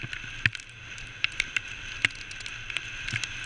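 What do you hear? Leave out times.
Wheeled dry-land dog rig rolling fast along a muddy, puddled trail behind a pulling husky team. A steady high whine runs under scattered clicks and rattles.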